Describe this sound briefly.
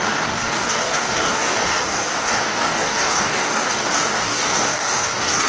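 Dense, continuous crackling of Chinese New Year firecrackers, a rapid unbroken string of small bangs.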